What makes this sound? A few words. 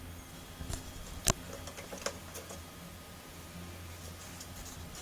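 cat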